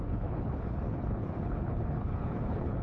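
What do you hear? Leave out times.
Motorcycle riding at highway speed, around 100 to 110 km/h: a steady rush of wind over the camera microphone mixed with engine and tyre drone.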